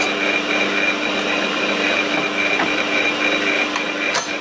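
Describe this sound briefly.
Milling machine spindle running with a steady hum and whine while a chamfer tool cuts the edges of bolt holes in an aluminum part.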